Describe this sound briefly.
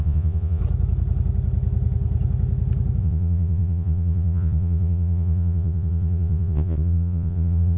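CFMOTO ZFORCE 950 HO Sport side-by-side running steadily under way.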